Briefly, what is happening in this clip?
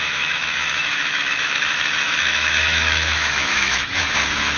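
An FPV tricopter's electric motors and propellers, heard from the onboard camera, spin up with a rising whine and run steadily in flight.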